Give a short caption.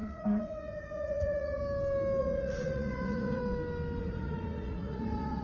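Fire engine's Federal Q mechanical siren winding down, its wail falling slowly and steadily in pitch.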